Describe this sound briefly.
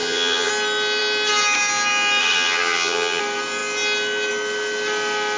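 Router table running with a steady whine as a V-groove bit cuts into wooden drawer slides fed along the fence. The cutting noise swells and eases with each pass.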